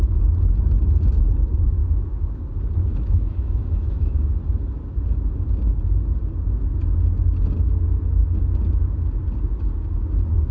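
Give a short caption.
Car engine and tyre noise heard from inside the cabin while driving: a steady low rumble with a faint engine hum that shifts in pitch with speed.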